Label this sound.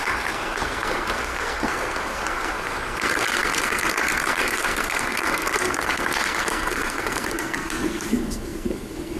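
applause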